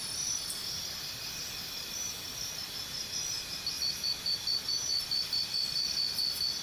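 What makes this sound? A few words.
cricket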